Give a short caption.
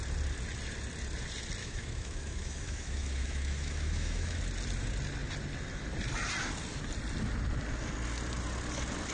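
Riding a bicycle along a wet street: a steady low rumble of wind on the microphone mixed with tyre noise on the wet road.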